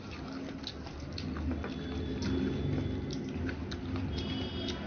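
Soft wet squishing and clicking of fingers mixing cooked rice with thin chicken curry on a plate, with chewing mouth sounds.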